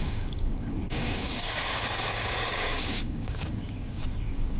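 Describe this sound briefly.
Garden hose spraying water onto grass and mud.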